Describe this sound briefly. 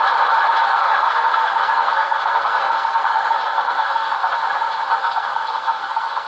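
DCC sound decoder in a Bachmann Class 46 model locomotive, playing a Class 46 diesel engine recording through a double iPhone speaker. The engine sound fades away steadily, its knocking rhythm standing out more as it dies down, as in the engine winding down at shut-down.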